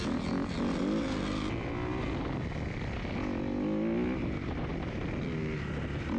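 Off-road vehicle engine running and being revved, its pitch rising and falling several times.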